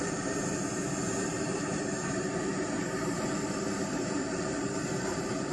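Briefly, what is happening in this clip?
A large engine running loud and steady, unchanging throughout.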